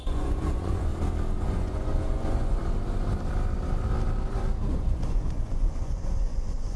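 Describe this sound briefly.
Yamaha R15's 155 cc single-cylinder engine running under way, its pitch rising in steps as it pulls through the gears, over heavy wind rumble on the microphone.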